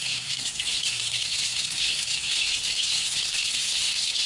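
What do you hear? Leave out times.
Egg-soaked bread slice sizzling in hot desi ghee in a frying pan as French toast.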